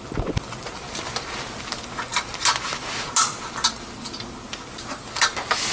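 A tarp being handled at a vehicle's roof rack: scattered clicks and light taps from its fittings, the loudest a sharp click about three and a half seconds in, then a rustling swish of the sheet near the end.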